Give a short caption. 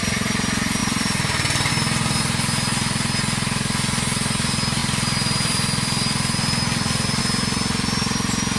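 Mini floating-fish-feed pellet extruder running steadily under load: a constant motor drone with a thin high whine that wavers slightly.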